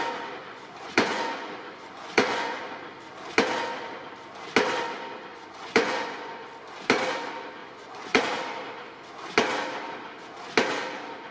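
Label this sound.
pile driver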